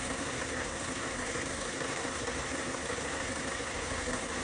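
Peugeot-Citroën 1.6 HDi four-cylinder common-rail diesel idling steadily while it runs on injector cleaner fed straight from the bottle. Its idle has settled and softened, which the mechanic takes as the injectors being cleaned.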